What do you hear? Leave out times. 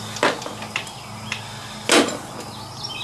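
A few sharp metal clicks and knocks from hands working the carburetor and throttle linkage on a Kohler CV15S engine.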